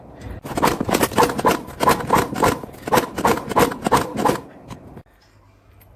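Spark plug tool clicking and rattling on the generator's spark plug as it is tightened back in: a run of sharp, irregular clicks, about three or four a second, lasting some four seconds before it stops.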